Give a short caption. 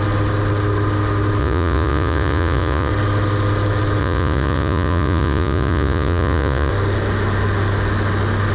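Rotax 582 two-stroke twin engine of a gyroplane running steadily at cruise power in flight, heard from on board, driving the pusher propeller.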